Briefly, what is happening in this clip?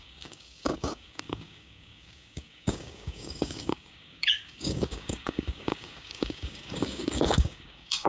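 Pet budgerigars making several brief high chirps, one falling sharply in pitch, amid scattered small clicks and taps of beaks and feet on perches and cage bars.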